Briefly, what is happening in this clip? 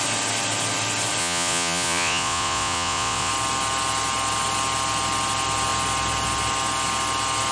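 Makino A71 horizontal machining center spindle running free with no cut, a whine of several steady tones over a constant hiss. The pitch changes as the spindle steps through speeds.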